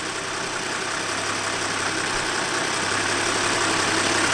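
2005 Toyota LandCruiser Troop Carrier's diesel engine idling as the vehicle creeps forward in first gear with no throttle, growing slowly louder as it approaches.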